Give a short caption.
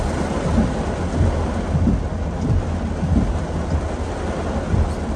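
Heavy typhoon rain pelting a moving car, with a dense, rumbling wash of rain and tyre spray on the wet road.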